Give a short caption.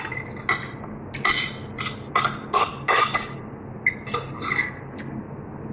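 Metal fork and spoon clinking and scraping against a ceramic plate while food is picked apart.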